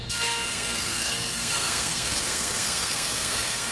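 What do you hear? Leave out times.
Table saw motor running with a steady hum.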